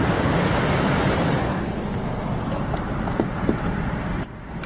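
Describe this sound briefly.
A car driving slowly, its engine and tyre noise heard from inside the cabin as a steady low rumble.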